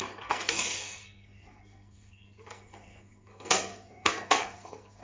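Hard plastic hamster carrier being handled while its lid is pushed shut: a rustle about half a second in, then a few sharp plastic clicks and clatters near the end.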